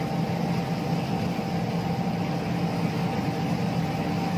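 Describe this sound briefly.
Paint spray booth running steadily: a constant motor hum with a steady higher tone over a broad rushing noise, from the booth's extraction fan and the water running down its back wall.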